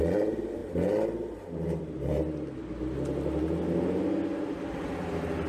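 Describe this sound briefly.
Nissan Z V6 (370Z, 3.7L) with a Motordyne Shockwave cat-back exhaust, revved in sharp blips whose pitch shoots up and falls back.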